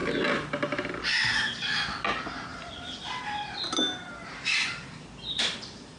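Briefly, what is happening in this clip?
Small birds chirping over and over.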